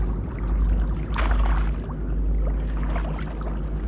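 Rushing river water with a heavy low rumble on the microphone, and a short louder rush of water about one and a half seconds in.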